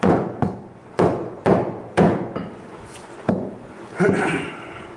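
Heavy butcher's cleaver chopping goat meat on a wooden chopping block: about five sharp chops at uneven intervals, followed by a brief rougher noise about four seconds in.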